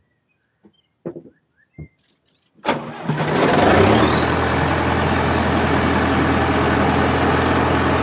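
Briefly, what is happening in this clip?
John Deere tractor's diesel engine running steadily, with a thin whine that climbs slowly in pitch.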